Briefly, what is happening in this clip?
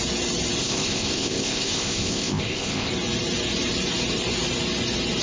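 Steady hiss of water boiling hard beneath a stacked-pot steamer of king crab legs.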